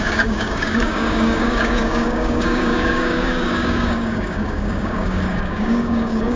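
Rally car engine pulling hard at high revs, heard from inside the stripped cabin, with road and tyre noise underneath. Its pitch holds steady, dips briefly a few times and climbs again.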